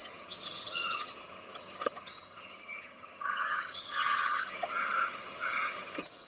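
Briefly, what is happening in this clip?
Wild songbirds chirping and calling in short, high notes with pauses between them.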